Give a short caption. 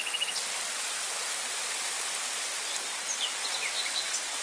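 A shallow river rushing over rocks and stones, a steady even rush of water. Brief bird chirps come now and then over it.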